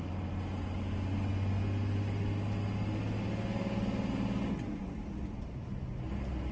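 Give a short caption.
The 5.9 12-valve Cummins inline-six turbodiesel of a 1993 Dodge Ram 250 pulling under load, its note climbing slightly.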